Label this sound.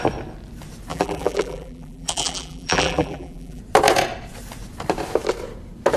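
clicking objects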